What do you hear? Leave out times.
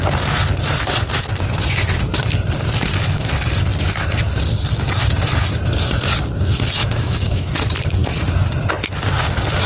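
Gritty charcoal lumps crumbled and crushed between the fingers: a continuous crunching with many sharp snaps as pieces break off and crumbs fall onto powdery ground.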